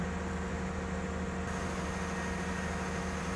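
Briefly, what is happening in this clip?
Komatsu PC200-6 excavator's diesel engine idling steadily while it warms up, running on freshly serviced injector nozzles.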